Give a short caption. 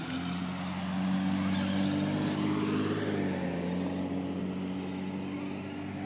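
Traxxas Stampede VXL RC monster truck's brushless electric motor whining, its pitch rising and falling again and again with the throttle.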